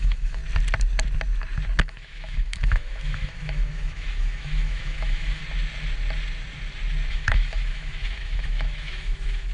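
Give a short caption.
Wooden horn sled racing downhill: its runners hiss steadily over the snow under a constant low rumble. Frequent sharp knocks and rattles come as the sled jolts over bumps.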